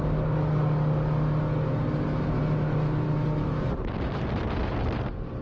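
Motorboat running at speed: a steady engine drone over the rush of water and wind on the hull. About three and a half seconds in, the engine hum drops out for a second or so under a louder rushing noise, then returns.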